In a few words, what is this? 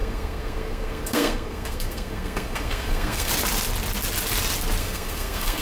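toaster oven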